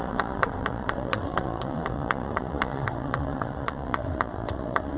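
Rhythmic clapping in steady unison, about four claps a second, over the murmur of a crowd in a large hall.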